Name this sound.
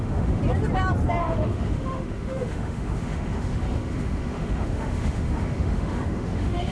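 wind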